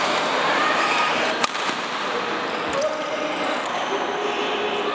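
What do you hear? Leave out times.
Busy indoor badminton hall.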